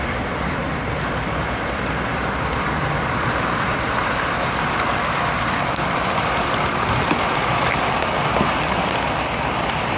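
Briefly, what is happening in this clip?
Hornby OO-gauge model of an LNER A3 steam locomotive running along the track with its coaches: a steady electric whir of the small motor and wheels on the rails.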